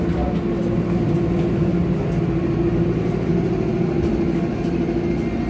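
Electric commuter train running between stations, heard from inside the passenger car: a steady rumble with a constant low hum.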